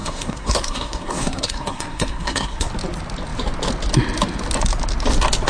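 Irregular small clicks and rustles of wire and plastic as the ground wire is worked into the last hole at the bottom of a GFCI outlet, over a low rumble.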